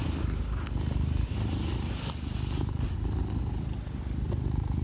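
Domestic cat purring steadily, close to the microphone.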